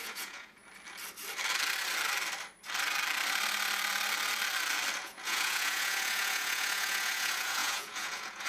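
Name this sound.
RC car motor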